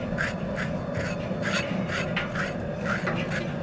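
Metal blades scraping scalded hair and scurf off a hog's hide in quick, repeated rasping strokes, about three a second. This is the scraping stage of dehairing a whole hog after scalding.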